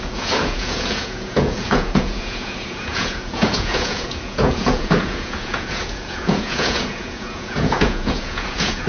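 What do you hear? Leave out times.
Irregular light knocks, clicks and clatters of containers and utensils being handled and set down on a wooden bench, with a paper bag being handled, during bread-dough prep.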